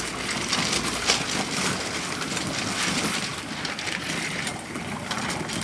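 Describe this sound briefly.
Gravel crunching and water splashing as a boat trailer carrying an inflatable rescue boat is pushed down a slipway by people wading into shallow water; a steady noisy rush with many small crackles and clicks.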